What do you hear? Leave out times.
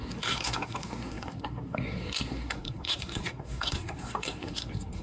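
Irregular small clicks, taps and rubbing from hands working the rubber anode cap and its high-voltage lead off a CRT picture tube.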